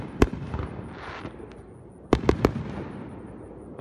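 Aerial fireworks going off: a sharp bang, a crackling hiss about a second in, then three quick bangs about two and a half seconds in, their echo fading away.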